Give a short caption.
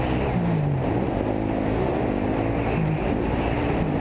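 Dirt bike engines on a trail ride, revving up and down through the gears with the pitch rising and falling again and again.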